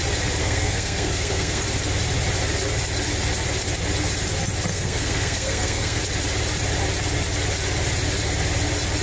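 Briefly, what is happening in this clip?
24 by 16 HD hammer mill running steadily: a continuous, even mechanical noise with a faint steady high whine over it.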